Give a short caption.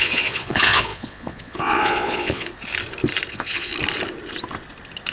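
Metal tackle clinking and rattling in irregular bursts as a jerkbait's treble hooks are worked free from a pike's jammed jaws.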